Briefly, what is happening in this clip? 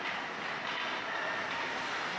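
Ice hockey play on a rink: skate blades scraping and carving on the ice.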